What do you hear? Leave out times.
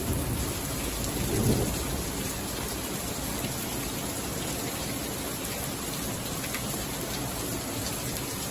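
Heavy rain falling steadily.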